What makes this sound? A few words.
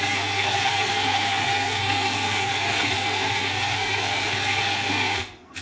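coffee grinder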